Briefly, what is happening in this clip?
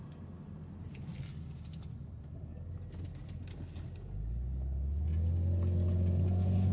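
A 1999 BMW Z3's engine pulling the car along on a road test, heard from inside the cabin. Its pitch rises and falls as the car accelerates and shifts.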